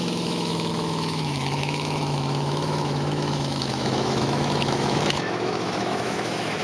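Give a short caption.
Supercharged alcohol-burning engine of a drag hydroplane running out on the water.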